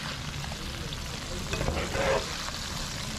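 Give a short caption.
Coated chicken breast pieces frying in hot oil: a steady sizzle with a few clicks of a utensil in the pan.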